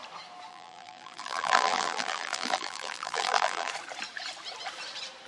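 Water splashing and sloshing in a pool as macaques move and play in it. The splashing grows suddenly louder about one and a half seconds in and eases off toward the end.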